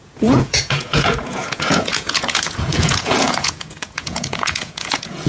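Crinkly wrapping on a jar of sweets being handled and crumpled: a dense, irregular run of crackles and rustles that starts about half a second in.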